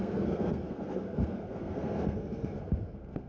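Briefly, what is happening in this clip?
Kerala temple fireworks (vedikettu): a dense, continuous barrage of firecrackers going off in rapid succession, merging into a rumble.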